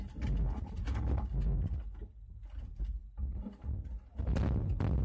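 Low thumps and rustling as hands press and pat a raw meatloaf mixture into a loaf on crinkled aluminium foil in a pan, coming and going irregularly.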